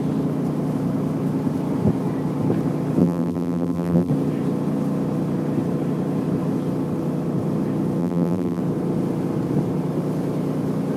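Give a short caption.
Passenger ferry's engines running under way, a steady drone with a low hum and water and air rush.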